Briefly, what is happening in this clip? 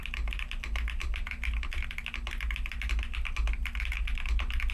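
Vega custom mechanical keyboard with a POM plate, stock Laguna Blues switches, lubed TX AP stabilizers, full foam mods and JTK Night Sakura keycaps, typed on fast and continuously in a sound test.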